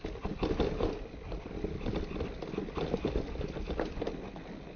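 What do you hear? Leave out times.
Mountain bike descending a rough, rocky trail: the tyres rumble and crunch over stones while the bike rattles and clatters with many sharp knocks.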